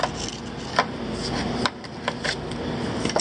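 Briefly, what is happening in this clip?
Metal hand tool clicking and scraping against metal under the vehicle over a steady rushing noise.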